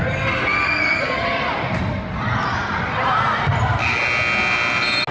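Basketball gym crowd noise with spectators shouting and a ball thudding on the hardwood floor about three and a half seconds in, followed by a loud steady buzzer sounding for about a second and a half and cutting off abruptly.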